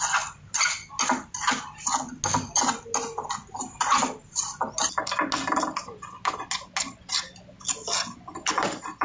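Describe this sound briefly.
A spatula scrapes and clinks against a porcelain dish as moist soil is mixed with water into a paste for the liquid limit test.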